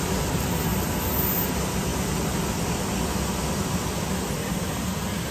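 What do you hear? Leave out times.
CNC laser cutting machine cutting steel plate: a steady, loud rushing noise with a low hum underneath.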